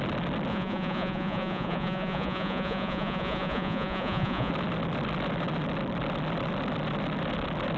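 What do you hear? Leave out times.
Loud, steady wind rushing over the camera's microphone as a bicycle speeds downhill, an unbroken roar with no let-up.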